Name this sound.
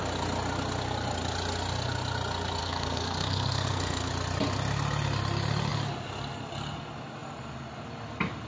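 tractor engine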